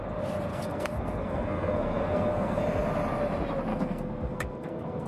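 Road traffic rushing past close by: a steady roar with a faint tone that slowly falls in pitch, and a few scattered clicks.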